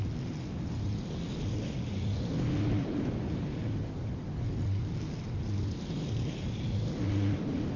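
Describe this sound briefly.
Honda walk-behind lawn mower's single-cylinder engine running steadily under load as it cuts thick St. Augustine grass, its level swelling and fading gently as the mower moves.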